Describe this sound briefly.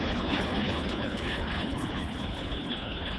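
Jet roar of the Boeing 747 Shuttle Carrier Aircraft with Space Shuttle Endeavour mounted on its back, flying past overhead.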